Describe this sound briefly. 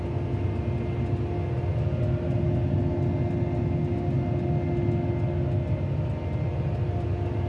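Tractor engine running steadily under load, heard from inside the closed cab.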